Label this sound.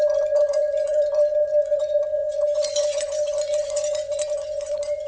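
chime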